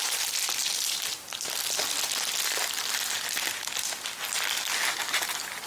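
Plastic bubble wrap being unfolded and pulled open by hand, crinkling and crackling in irregular bursts, loudest just at the start.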